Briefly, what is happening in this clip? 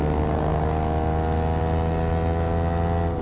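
Yamaha R15 V3's single-cylinder 155 cc engine pulling through the gears.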